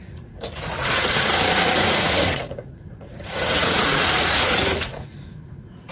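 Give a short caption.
Brother knitting machine carriage, coupled with the ribber carriage, pushed by hand across the needle bed.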